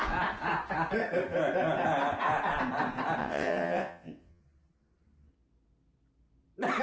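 People laughing and chuckling for about four seconds, then a gap of near silence, then loud laughter breaks out again near the end.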